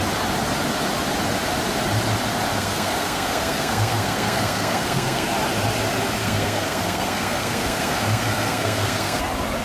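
Steady rush of falling water with a low murmur of crowd voices under it. The upper hiss drops away suddenly near the end.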